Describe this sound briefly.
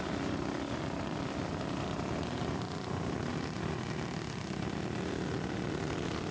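Several flathead-engined racing go-karts running together at pace speed before the green flag: a steady, droning engine note that swells a little as the pack passes.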